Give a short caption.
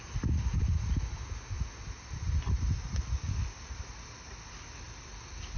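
Steady high hiss with irregular low rumbling, like wind buffeting the microphone.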